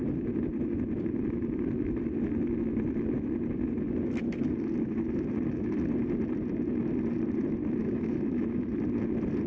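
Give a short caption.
Steady rush of wind over a bike-mounted camera and road-bike tyres rolling on asphalt, a dull even noise that does not change.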